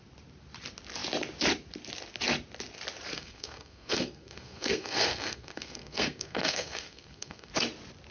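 Thick glossy slime being stretched, folded and pressed by hand, giving a string of short crackling, squishing pops as trapped air pockets burst. The pops come irregularly, roughly one every half second to a second, after a near-quiet first second.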